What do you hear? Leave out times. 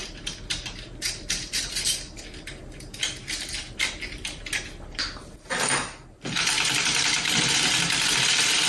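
Hand-cranked Dean and Bean circular sock knitting machine clattering as its needle cylinder is turned.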